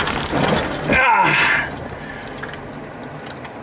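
Car crash aftermath as a car slides off a snowy road: scraping and clatter, with a loud groan falling in pitch about a second in, then the noise dies down.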